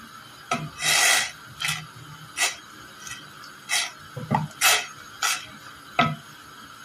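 Wooden spoon stirring water, mint leaves and an orange in a stainless steel pot: a run of swishes, splashes and scrapes starting about half a second in, with short knocks of the spoon against the pot.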